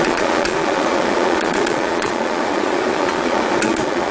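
Sharp ticks in small clusters of two or three, about a dozen in all, over a steady hiss: a pond slider turtle's claws tapping on the tank glass as it paddles.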